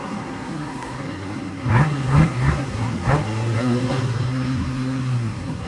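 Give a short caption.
Off-road vehicle engine revving up and down again and again, with rattling and knocking from the vehicle.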